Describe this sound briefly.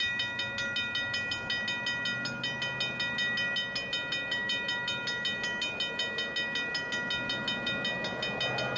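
Level-crossing warning bell ringing in a fast, steady beat.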